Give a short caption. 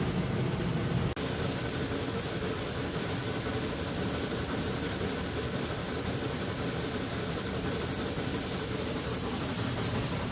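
Geared steam locomotive working hard as it pushes a passenger train up a steep mountain grade, heard from the open car just ahead of it: a loud, steady rumble of exhaust and running gear.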